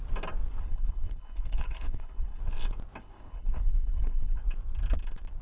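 Hand tools and metal fittings being handled while working on headlight mounting bolts: scattered clicks, rattles and creaks over a steady low rumble.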